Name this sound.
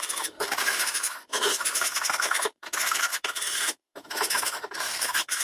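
wood scraper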